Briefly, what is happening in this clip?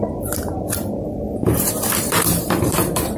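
Handling noise from a plastic engine-oil bottle and its foil seal.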